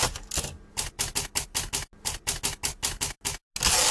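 Typewriter keys clacking rapidly, about six strokes a second, with two longer rasping sweeps, one at the start and one near the end, and a brief pause just before the second.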